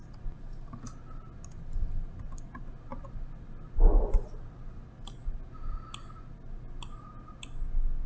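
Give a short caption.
Computer mouse clicks: scattered single clicks at irregular intervals.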